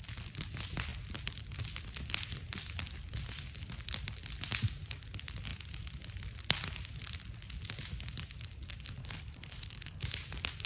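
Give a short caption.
Wood bonfire burning, crackling with frequent irregular sharp pops and snaps over a steady hiss.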